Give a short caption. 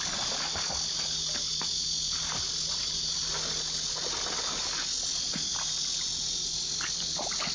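A steady high-pitched chorus of insects, with irregular splashing and lapping of water from a Boston terrier paddling through a pool.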